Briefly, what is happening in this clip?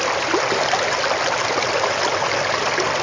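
A shallow river flowing fast over riffles, making a steady, even rush of water with no single splash standing out.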